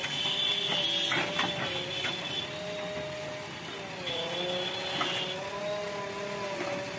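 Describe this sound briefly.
JCB 3DX backhoe loader's diesel engine running, its pitch rising and dipping repeatedly as the hydraulics load it, with occasional sharp knocks from the bucket working.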